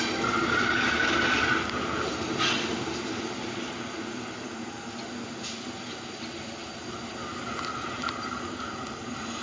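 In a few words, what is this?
train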